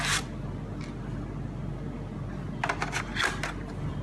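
Hands handling a smartphone's retail box and its packed accessories: a short rustle at the start, then a cluster of light clicks and taps about three seconds in, the sharpest near the middle of that cluster.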